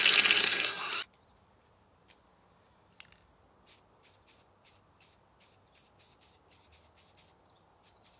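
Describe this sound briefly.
DeWalt XR cordless drill running under load, boring a hole through an aluminium bracket held in a vise.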